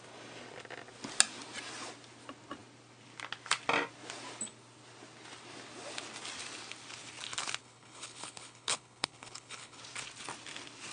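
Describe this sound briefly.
Handling at a sewing machine: irregular small clicks and taps of metal parts and tools, with fabric rustling, over a faint steady low hum.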